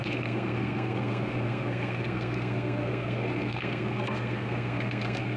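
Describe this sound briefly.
Steady low hum of room tone.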